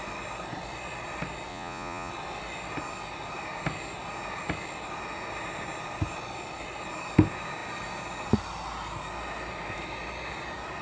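Heat gun running steadily, its fan and element blowing hot air onto a phone's screen to soften the adhesive. A few light clicks or knocks stand out over it, the loudest about seven seconds in.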